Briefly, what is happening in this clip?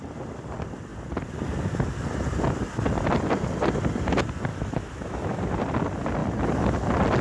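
Wind buffeting the microphone on a moving motorcycle, mixed with the steady run of the motorcycle's engine and road noise.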